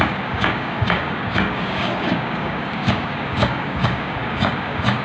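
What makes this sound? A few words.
knife chopping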